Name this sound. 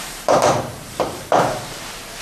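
man's voice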